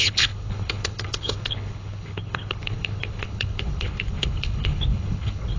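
Domestic chick peeping: two loud, high peeps sliding down in pitch, then a rapid run of short high peeps, about five a second, for some four seconds.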